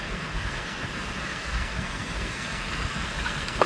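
Steady, low-level rush of flowing river water, with a few faint ticks near the end.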